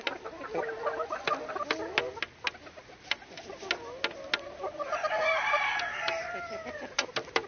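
Backyard chickens clucking while they feed, with many sharp taps of beaks pecking on a plastic tray. About four and a half seconds in, one bird gives a longer drawn-out call that rises and falls over about two seconds.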